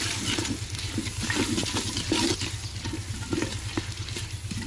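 Wooden spoon stirring and scraping a thick masala of onion, tomato and spices frying in a clay pot, with irregular knocks of the spoon against the pot and a soft sizzle.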